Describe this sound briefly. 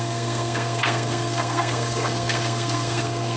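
Electric pottery wheel spinning a Giffin Grip with a steady hum, while a trimming tool shaves the base of a leather-hard clay pot. A few light ticks sound over the hum.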